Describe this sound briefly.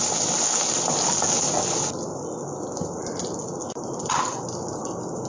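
Whole spices and small onions sizzling and frying in hot oil in a stainless steel pan, stirred with a wooden spatula. A few sharp knocks of ingredients and utensils against the pan.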